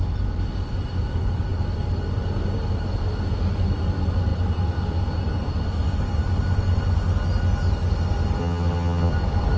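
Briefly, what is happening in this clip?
Diesel locomotive running with a steady low rumble and a steady high whine as it brings a passenger train slowly into a station platform.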